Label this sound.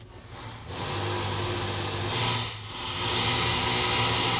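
hiss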